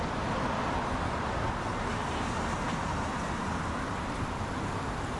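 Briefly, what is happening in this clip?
An elevated subway train, the 7 line, runs loudly overhead on the steel elevated structure.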